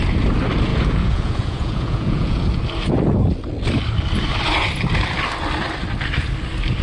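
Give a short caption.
Mountain bike ridden fast down a dry dirt trail: tyres rumbling and crunching over the ground with short rattling knocks from the bike, and wind buffeting the microphone.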